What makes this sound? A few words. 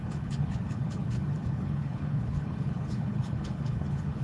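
marker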